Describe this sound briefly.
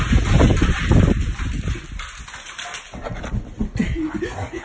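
A Chow Chow dog playing rough at close range: its vocal noises over steady scuffling and movement.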